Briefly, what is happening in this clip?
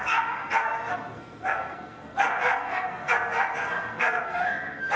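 A 14-week-old German Shepherd puppy barking over and over in short, high yelping barks, about a dozen in a row, while its handler holds it back.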